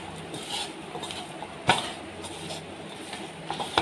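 A bare hand mixing chunks of boiled beef with soy sauce and spice powders on a plate: soft squishing and rubbing, with three sharp clicks against the plate, at the start, about two seconds in and near the end.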